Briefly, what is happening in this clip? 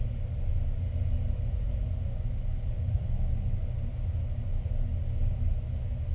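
Steady low background rumble.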